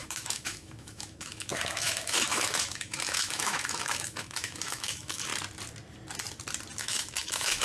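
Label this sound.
plastic wrapper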